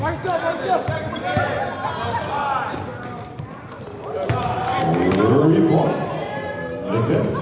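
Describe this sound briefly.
Live basketball game sound: a basketball bouncing on the court, with indistinct shouting and talking from players and spectators.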